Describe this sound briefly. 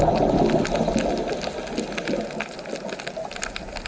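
Underwater recording.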